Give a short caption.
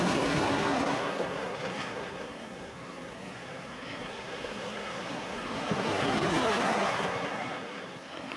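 Small Mediterranean waves breaking and washing over a pebble beach.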